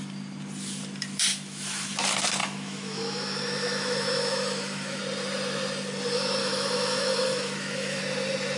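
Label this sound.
cooling fan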